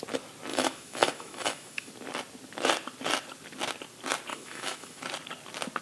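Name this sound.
chewing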